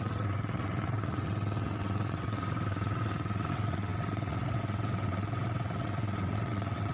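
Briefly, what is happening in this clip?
Small ATV buggy engine running steadily under way, heard from on board.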